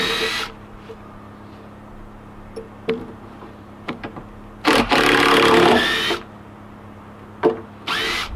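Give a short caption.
Cordless drill running into a wooden plank in three separate runs.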